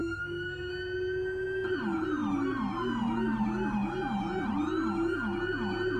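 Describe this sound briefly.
Police escort sirens. A wail falls slowly.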